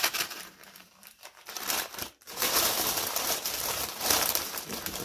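Thin plastic bags crinkling as hands rummage through a large clear bag packed with small zip-lock bags of diamond painting drills. The crackling dies down for about a second a little way in, then runs on steadily from about halfway.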